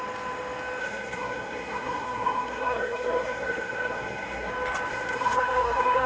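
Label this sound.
train horn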